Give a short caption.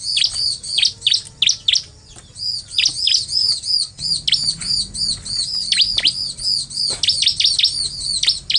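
Bar-winged prinia (ciblek) calling in rapid strings of sharp, high chirps, each sweeping down in pitch. The runs are loud and broken by a few short pauses.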